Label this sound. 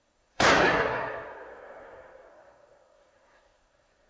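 rifle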